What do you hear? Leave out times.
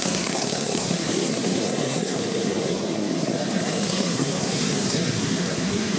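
A pack of racing go-karts with single-cylinder Briggs & Stratton Raptor engines running together at full race pace, their overlapping engine notes rising and falling as the karts brake into and accelerate out of the turns.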